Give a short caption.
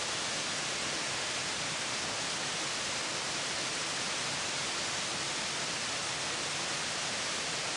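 Mountain brook rushing over rocks and small cascades: a loud, steady rush of water that does not change.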